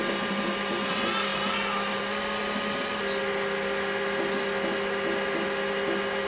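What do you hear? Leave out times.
Apple Lisa 2/5 computer and its external 5 MB Apple ProFile hard disk running during boot-up: a steady electrical and mechanical hum.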